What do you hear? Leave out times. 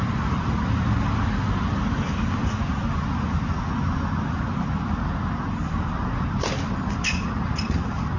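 Tennis ball bouncing on a hard court and being struck by a racket during serve practice: a few sharp pops in three groups over a steady low outdoor rumble.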